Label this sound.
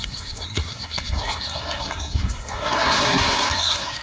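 water splashing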